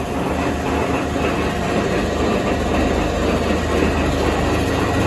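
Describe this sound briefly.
Super Tec STC-20 centerless grinder's 20 HP wheel drive running just after start-up, a steady motor hum and whir.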